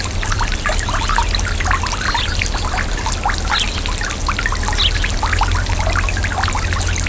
Latvia, Gārsene parish, at fountain